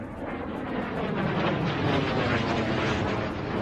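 A wide rushing noise that swells and then fades, with no voice over it.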